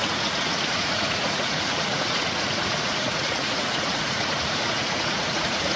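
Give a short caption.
Small woodland stream babbling steadily as it spills in little cascades over rocks and leaf litter.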